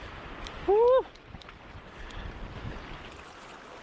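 Sea water washing against concrete tetrapods, with wind buffeting the microphone and a few faint clicks. About a second in, a short voiced exclamation, rising then falling in pitch, is the loudest sound.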